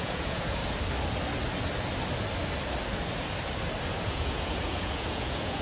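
Muddy flash-flood torrent rushing down a hillside channel, a steady unbroken noise of fast water, mixed with heavy rain.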